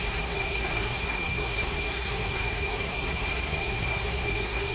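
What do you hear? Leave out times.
Steady airflow and jet engine noise in an airliner cockpit in flight, with a constant low hum and two thin high whines running under it.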